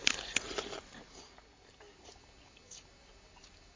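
A person eating: a quick run of sharp clicks and mouth sounds in the first second, then quieter chewing with a few small clicks.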